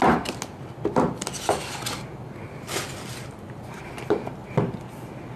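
Small cardboard box being handled on a table: five sharp knocks and taps, the first the loudest, with a brief brushing slide of cardboard a little after three seconds.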